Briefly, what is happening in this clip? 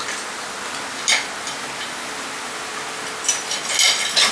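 A cat's claws and paws clicking and tapping on the metal rungs of an aluminium ladder as it climbs down headfirst: scattered light metallic taps.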